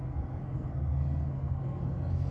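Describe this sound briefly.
Outdoor garden ambience: a steady low rumble with a few faint, short high chirps scattered through it.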